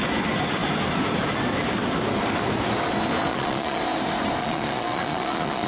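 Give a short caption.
Small kiddie roller coaster train running along its steel track, a steady noise of wheels on rail.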